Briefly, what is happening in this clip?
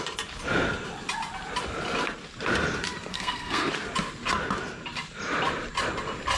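Irregular knocking, clattering and rustling, with no motor running.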